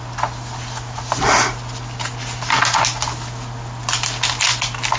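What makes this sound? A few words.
paper pages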